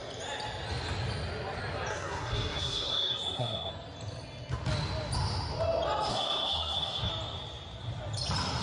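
Indoor volleyball rally in a large, echoing gymnasium: the ball being hit, sneakers squeaking briefly on the hardwood floor, and players' voices and calls, with the loudest shout near the end.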